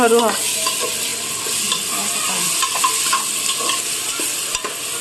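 A steel spatula stirs and scrapes fried onions and masala paste in hot oil inside a metal pressure cooker pot, over a steady sizzle of frying. A short wavering high-pitched sound opens it.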